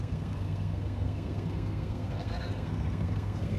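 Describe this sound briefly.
The engine of a moving vehicle running steadily under road and wind noise while driving.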